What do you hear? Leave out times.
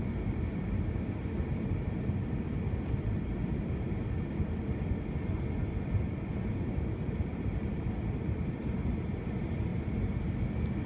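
Airbus A321 cabin noise on final approach, heard from a seat over the wing: a steady rush of engine and airflow with a steady high engine tone.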